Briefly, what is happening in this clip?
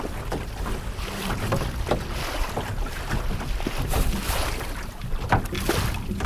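Wind buffeting the microphone over the rush of choppy water along the hull of a small wooden sailing skiff (a Melonseed skiff) underway. Waves slap and splash against the bow now and then.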